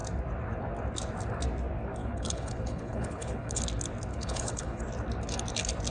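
Fingers picking at and handling a small plastic toy egg, making a run of crackly clicks that grow thicker in the second half, over a steady low rumble inside a car.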